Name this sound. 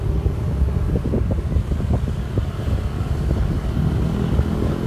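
motorcycle wind noise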